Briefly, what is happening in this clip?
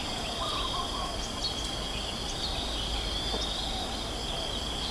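A steady, high-pitched insect trill runs without a break.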